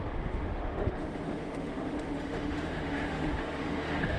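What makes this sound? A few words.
wind noise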